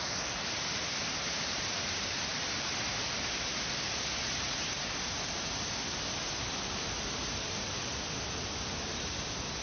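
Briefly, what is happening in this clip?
Man-made waterfall spilling over artificial rockwork into a pond: a steady rush of falling water.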